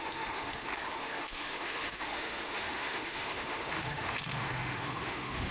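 Small fishing boat under way in rough sea: a steady rush of engine, wind and water with a few short sharp knocks, and a low hum coming in about three and a half seconds in.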